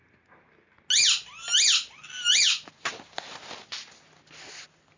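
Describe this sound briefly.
Three loud, high-pitched squeaks in quick succession, each rising and falling in pitch.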